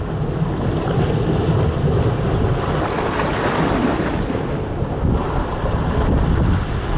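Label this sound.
ocean waves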